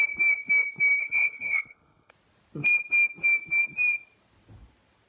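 Whistling on one steady high note, broken into two quick runs of short toots, about three a second: seven, then after a short pause five more. A faint low thump follows near the end.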